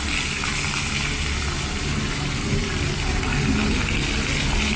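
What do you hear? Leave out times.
Fountain jets splashing: a steady hiss of spraying and falling water.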